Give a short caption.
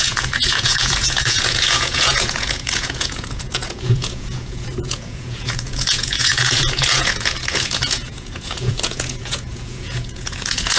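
Foil hockey card pack wrappers (Upper Deck O-Pee-Chee Platinum packs) being torn open and crinkled by hand, in several bursts of crackling with quieter pauses between as each pack is opened and its cards pulled out.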